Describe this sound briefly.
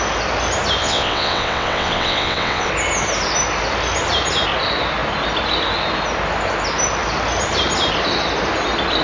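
Male pied flycatcher singing.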